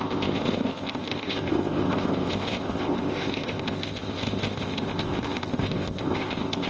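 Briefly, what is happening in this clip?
Cabin sound of a Volkswagen Golf Mk6 GTI's turbocharged 2.0-litre four-cylinder, APR Stage 1 tuned, driven hard: the engine note climbs in pitch under acceleration again and again.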